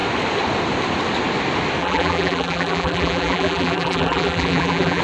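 Shallow, rocky mountain river rushing steadily over and around boulders, a continuous even wash of water noise.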